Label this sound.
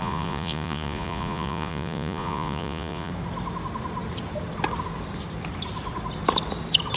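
bird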